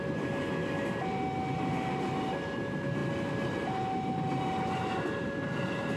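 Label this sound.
crossing alarm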